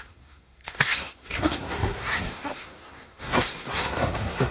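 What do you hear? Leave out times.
A pug scrambling about on a bed: irregular rustling and scuffling of the sheets.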